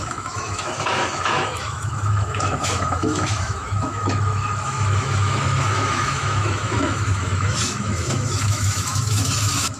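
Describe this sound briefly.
Water boiling in a stainless-steel pot, a steady bubbling hiss, with a few sharp knocks and scrapes as a plastic slotted skimmer stirs and lifts blanched greens.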